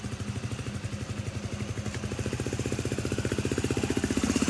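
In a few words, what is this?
motorcycle engine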